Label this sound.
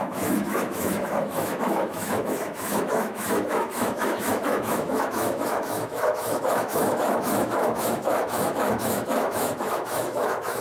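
body filler file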